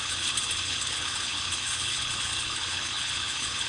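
Steady low hum with an even hiss over it: constant room background noise.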